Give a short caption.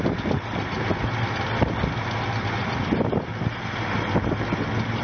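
Diesel engines of parked Bradley infantry fighting vehicles idling steadily, a deep even drone.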